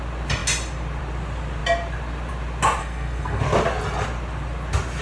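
Dishes and kitchenware being handled: a handful of irregular clinks and knocks, some with a short ring, about a second apart.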